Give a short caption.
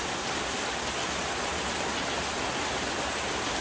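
Heavy rain falling steadily onto wet, puddled pavement: a dense, even wash of rain noise that holds at one level throughout.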